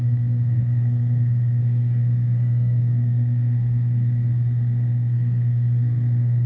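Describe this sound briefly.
Steady, loud low mechanical hum, even and unchanging throughout.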